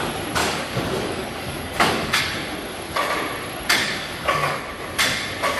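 Cardboard peach boxes knocking and clattering along a gravity roller conveyor: about eight sharp, irregular knocks over a steady background din.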